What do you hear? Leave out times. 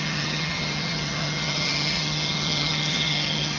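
Boeing 717's twin rear-mounted Rolls-Royce BR715 turbofans running at taxi power: a steady jet rush with a thin high whine.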